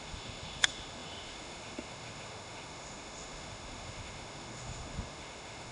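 A single sharp click about half a second in as a chipping club strikes a golf ball, over a faint outdoor background with small birds chirping.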